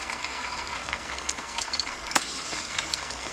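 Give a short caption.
Burning lumps of charcoal being stirred and shaken up with a tool in a charcoal rotisserie grill: a busy run of clinks, crackles and scrapes.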